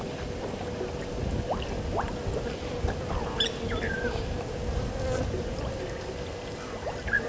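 Outdoor bush ambience: a steady droning hum, with scattered short chirps and whistles over a low rumbling noise.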